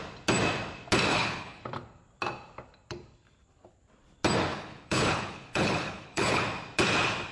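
Hammer driving new splined wheel studs into a Massey Ferguson 65 cast front wheel hub, with ringing metal-on-metal blows. There are two strong blows and a few lighter taps, a short pause, then five strong blows about two-thirds of a second apart.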